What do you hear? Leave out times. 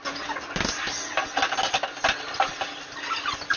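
Irregular clicks, knocks and small squeaks of kitchen cabinet doors and panels being handled and fitted, with no power tool running.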